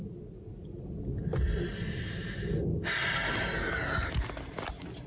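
A person taking two long, heavy breaths, the second louder, then knocks and rubbing from a phone being handled inside a car cabin, with one sharp knock a little before the end.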